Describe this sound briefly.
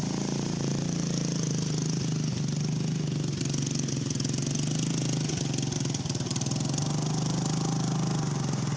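Poulan Pro riding lawn mower's Briggs & Stratton engine running hard as the mower drives through deep mud. The note is steady.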